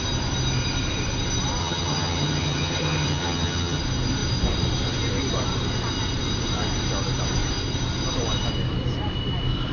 臺中火車站, Taichung City, Taiwan - In the station platform
In the station platform